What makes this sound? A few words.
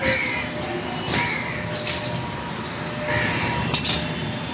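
bird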